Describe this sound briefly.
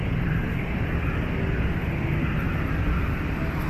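Road traffic on a city street.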